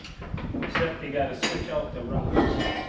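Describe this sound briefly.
Irregular clanks and knocks of heavy tractor dual wheels being rolled and fitted.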